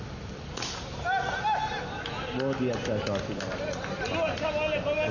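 Cricket bat striking the ball with a single sharp crack about half a second in, followed by players' shouts.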